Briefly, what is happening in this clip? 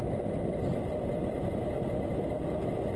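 Steady wind buffeting on the microphone of a bike-mounted camera while an electric bike rides along at speed, mixed with tyre noise on asphalt.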